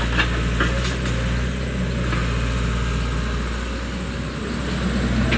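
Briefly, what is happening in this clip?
SANY mini excavator's diesel engine running steadily while the machine works through bamboo and brush.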